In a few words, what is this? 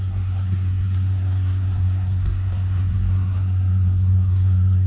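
excavator engine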